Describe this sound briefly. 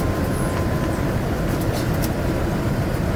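Steady cabin noise of an airliner in descent: an even low rumble of engines and rushing air, with a faint steady whine.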